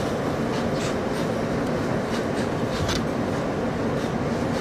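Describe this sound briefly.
R160 subway train standing at a terminal platform, its onboard equipment giving a steady hum and rush, with scattered sharp clicks and knocks.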